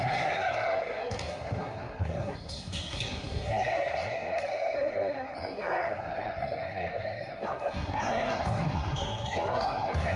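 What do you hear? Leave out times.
Indoor volleyball rally: several sharp hits of hands and arms on the ball and the ball striking the hardwood floor, with players shouting calls to each other. Everything rings with the echo of a large gym hall.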